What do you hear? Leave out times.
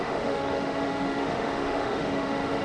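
Stationary JR 651 series limited-express electric train with its air conditioning and on-board electrical equipment running, a steady hum with a few held tones including a thin high whine.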